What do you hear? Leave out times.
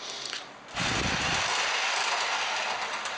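H0-scale Märklin model train rolling around a helix on track temporarily screwed down to the baseboard, which makes for more noise: a continuous rolling rumble of wheels on rails.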